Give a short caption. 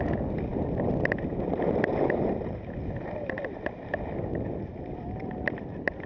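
Wind rushing over a skier's camera microphone and skis scraping over packed snow during a downhill run.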